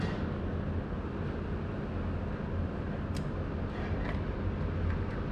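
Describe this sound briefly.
Steady low rumble of background noise.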